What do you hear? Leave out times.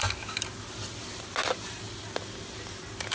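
Handling noise of a plastic Lego model and the camera: irregular light clicks, taps and brief rustles of plastic, scattered with no rhythm.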